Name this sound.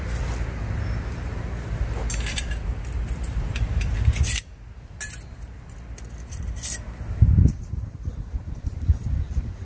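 wood chopping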